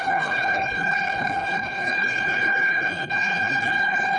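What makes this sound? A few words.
siren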